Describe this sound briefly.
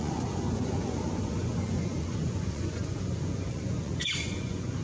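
A steady low rumble.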